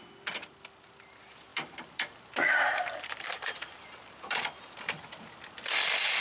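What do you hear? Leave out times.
Hand ratchet clicking and steel tools clinking while the front brake caliper bracket bolts are loosened.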